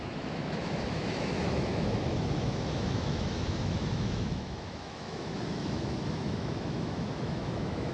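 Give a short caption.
Ocean surf breaking and washing up a sandy beach, a steady rush that swells and eases as the waves come in, with wind rumbling on the microphone.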